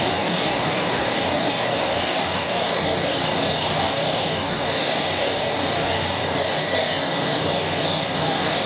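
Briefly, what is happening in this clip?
Car driving on the road: a steady engine drone with road noise.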